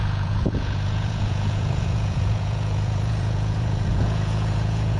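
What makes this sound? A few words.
tractor engine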